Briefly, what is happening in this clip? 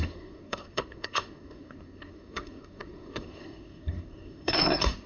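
Metal parts of a Bosch GSH 11 E demolition hammer's front end being handled and fitted together by hand: scattered clicks, taps and clinks, with a few louder knocks, some of which ring briefly. A faint steady hum runs underneath.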